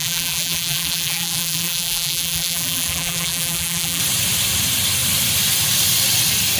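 Steady hiss of taro-root (arbi) masala sizzling in mustard oil in an aluminium pot, with no stirring, over a low steady rumble. The oil has risen to the top, the sign that the masala is fully cooked.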